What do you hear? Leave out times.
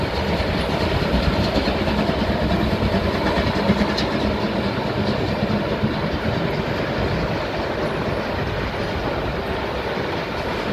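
Steam locomotive hauling a train of passenger coaches past, with the engine's exhaust and the wheels running on the rails.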